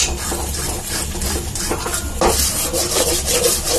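Wooden spatula stirring and scraping a thick, nearly finished palkova paste around a steel pan, with two louder scrapes, one at the start and one about two and a half seconds in.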